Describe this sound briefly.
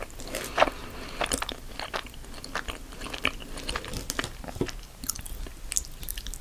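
Close-miked chewing of a slice of cheese pizza, beginning with a bite, heard as a steady run of small mouth clicks and crunches.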